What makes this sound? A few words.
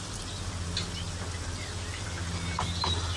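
microphone handling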